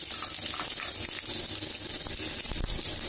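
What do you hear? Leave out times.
Oil sizzling in a kadai as a tempering of dried red chillies, mustard seeds and lentils, and later moringa leaves with scrambled egg, is fried and stirred, with a steel ladle clicking and scraping against the pan.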